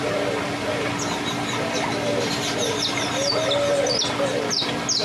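Aviary birds chirping: quick, high, downward-sweeping chirps that start about half a second in and come thick and loud through the rest, over lower wavering calls.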